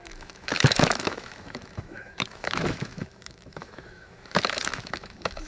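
Fiberglass batt insulation crackling and rustling as it is handled and pulled, in three short bursts about two seconds apart.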